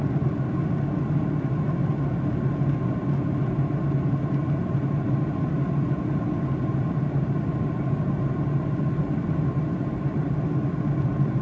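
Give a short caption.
Steady cabin noise of a Boeing 737-800 in flight, heard from a window seat over the wing. The CFM56-7B turbofans and the airflow make an even, low drone with a faint steady whine above it.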